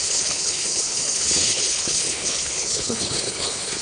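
Semolina-battered fish pieces sizzling in hot oil on a flat iron pan: a steady hiss with small crackles. It starts abruptly just after the beginning.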